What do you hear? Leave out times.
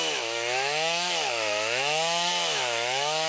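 Two-stroke chainsaw running at high revs while cutting into a small standing tree trunk.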